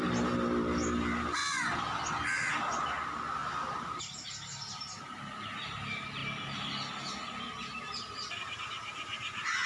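Crows cawing: two harsh caws about one and a half and two and a half seconds in, then another near the end.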